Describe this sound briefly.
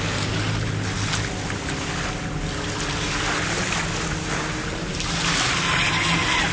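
WLtoys WL913 brushless RC speedboat, running on a 4S lipo, speeding across the water over wind on the microphone and small waves lapping the sand.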